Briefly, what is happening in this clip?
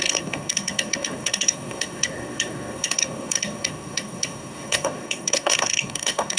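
Spektrum DX8 transmitter's roller selector clicking as it is scrolled and pressed to enter letters of a model name.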